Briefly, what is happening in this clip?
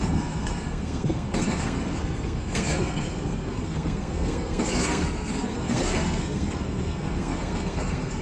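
Pakistan Railways passenger coaches rolling past at low speed as the train pulls out of the station, under a steady rumble.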